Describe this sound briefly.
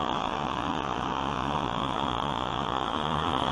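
Vintage pressurized gasoline blowtorch burning.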